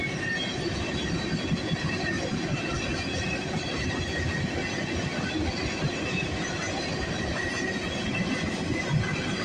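A string of freight tank cars rolling steadily past, a continuous rumble and clatter of wheels on the rails.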